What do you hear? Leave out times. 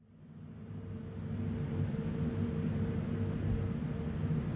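Large 2 MVA alternator set running steadily: a loud, even electrical hum over a mechanical whir.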